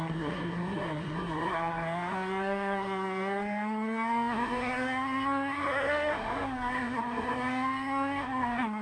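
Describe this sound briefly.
Toyota AE86 drift car's engine heard from inside the cabin, held at high revs, its pitch rising and falling as the driver works the throttle.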